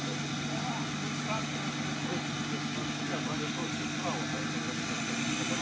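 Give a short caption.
Nissan Patrol Y61 engine running steadily at low revs as the SUV crawls through a deep, water-filled swamp crossing, with people talking over it.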